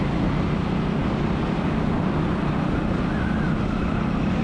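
Motorcycle ridden at a steady cruise along a city road: its engine runs evenly under the constant rush of road and traffic noise.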